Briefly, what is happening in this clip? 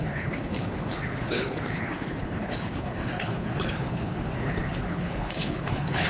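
Close-up eating sounds: wet chewing of a mouthful of khichuri, with irregular sharp mouth clicks and smacks, and fingers squishing soft rice on a plate. A low steady hum runs underneath.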